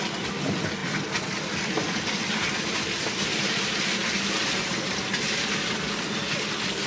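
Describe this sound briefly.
A 4x4's engine running steadily as the vehicle drives a rutted mud track, heard from inside the cabin, with knocks and rattles from the bumpy ground over the engine drone.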